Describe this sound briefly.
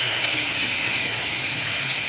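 Syma X1 quadcopter's small geared motors and propellers whirring in flight, picked up close by a camera mounted on the craft. The pitch keeps wavering up and down as the motor speeds change.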